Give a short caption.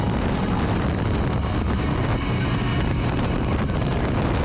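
Motorcycle engine running at cruising speed with loud wind rushing over the microphone, a steady low rumble under the wind noise.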